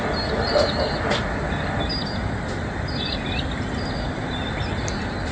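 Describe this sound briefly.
Steady low wind rumble on the microphone.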